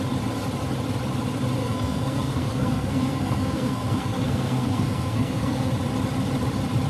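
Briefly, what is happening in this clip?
A steady low mechanical hum with a faint constant higher tone over it, unchanging throughout.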